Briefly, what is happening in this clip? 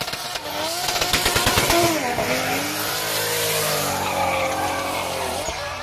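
Drift car engine revving up and down under hard throttle, with tyres squealing through a slide.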